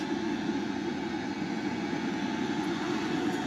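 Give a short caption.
Steady street noise of vehicles, with indistinct voices.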